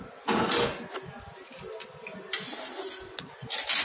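A small spoon scraping and clinking against stainless steel bowls and a steel spice plate, in a few short scrapes with one sharp click about three seconds in.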